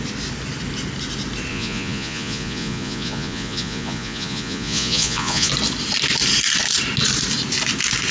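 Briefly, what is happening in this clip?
Pencil writing faintly on a small slip of paper.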